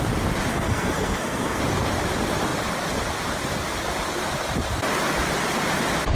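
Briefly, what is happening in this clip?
Mountain stream rushing over rocks.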